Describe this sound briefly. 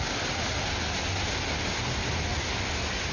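Steady rushing noise of wind on the microphone mixed with small waves breaking at the shoreline of a beach.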